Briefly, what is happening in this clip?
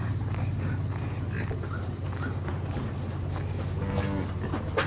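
Domestic pigs grunting and feeding, over a steady low hum.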